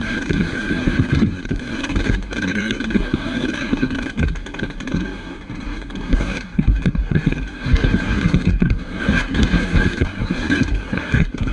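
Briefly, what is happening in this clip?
Dirt bike engine revving up and down continually while being ridden over a rough forest single-track trail, with frequent sharp knocks and rattles from bumps.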